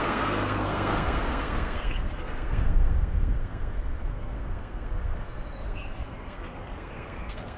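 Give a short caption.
Male blue rock thrush singing short, clear whistled phrases, half buried under strong wind buffeting the microphone with a heavy low rumble.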